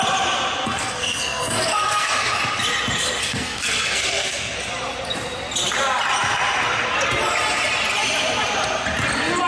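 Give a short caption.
Basketball bouncing on a hardwood gym floor during play, with sneaker squeaks and shouting voices echoing in the gym.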